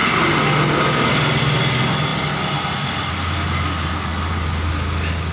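A bus driving past, its engine running steadily with a low hum under a broad hiss.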